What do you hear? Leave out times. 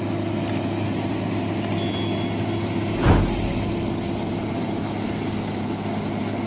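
Tata Hitachi EX210LC excavator's diesel engine running steadily under load as it works.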